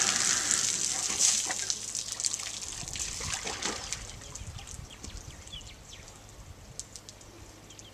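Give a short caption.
African elephant drinking from a swimming pool: short splashy bursts as its trunk draws water.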